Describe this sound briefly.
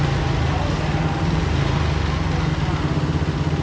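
Yamaha 450 four-stroke single-cylinder dirt bike engine idling steadily, not revving.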